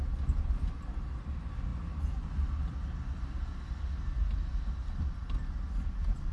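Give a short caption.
A vehicle driving along a street: engine and road noise under a heavy, uneven rumble of wind on the microphone, with a couple of knocks.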